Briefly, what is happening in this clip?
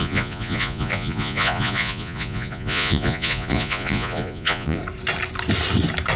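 An American bully dog eating from a stainless steel bowl: steady crunching and chewing of dry kibble mixed with soft cooked liver and rice, a dense run of quick, irregular clicks with no pauses.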